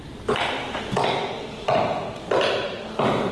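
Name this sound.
knocking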